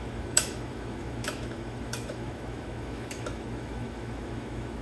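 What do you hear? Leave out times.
Scattered sharp metallic clicks and taps of hand tools against the steel timing gears and gear housing of a Cat 3176 diesel engine.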